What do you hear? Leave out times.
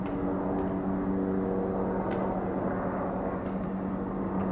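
A steady, low engine drone holding one pitch, over a faint rushing background.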